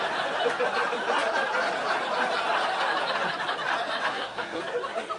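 Comedy club audience laughing at a punchline, a dense crowd laugh that is loudest at the start and slowly dies down.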